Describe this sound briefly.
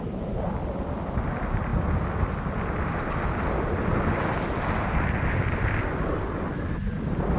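Wind noise buffeting the camera microphone during a paragliding flight, a steady low rumble throughout.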